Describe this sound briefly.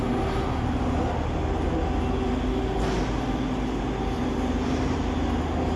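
A motor vehicle's engine running at a steady pitch while driving, over a continuous low road rumble.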